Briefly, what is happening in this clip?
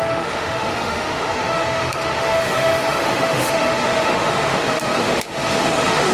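Passenger train passing close by at a station.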